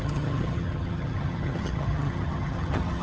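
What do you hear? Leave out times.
Steady road-traffic rumble beside a busy street.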